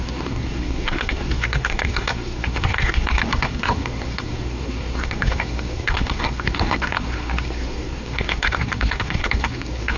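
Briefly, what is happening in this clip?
Typing on an old iMac keyboard: faint runs of quick keystrokes broken by short pauses.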